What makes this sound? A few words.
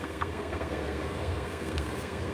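rumble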